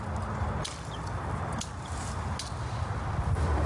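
Hand pruning shears snipping at a lime's stem: three short, sharp clicks about a second apart, over a low steady rumble.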